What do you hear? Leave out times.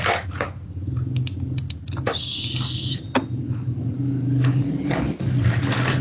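Computer keyboard and mouse clicks as an equation is cut and opened for editing.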